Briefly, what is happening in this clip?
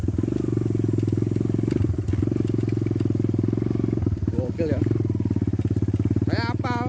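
Motorcycle engine running steadily while riding over a rough, muddy dirt road.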